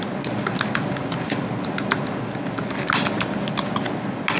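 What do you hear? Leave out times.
Computer keyboard being typed on: quick, irregular keystrokes.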